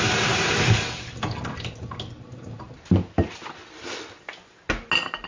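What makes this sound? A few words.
water tap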